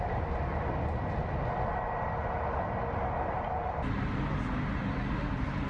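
Passenger train running, heard from inside the carriage: a steady rumble of the moving train, its tone shifting about four seconds in.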